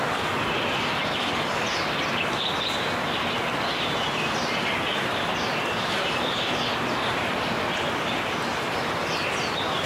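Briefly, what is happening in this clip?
Small birds chirping in many short, quick calls over a steady outdoor background hiss.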